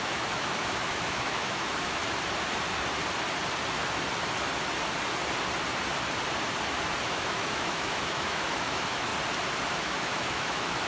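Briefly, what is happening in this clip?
Steady rain falling on garden vine leaves: an even hiss with no separate drops or thunder standing out.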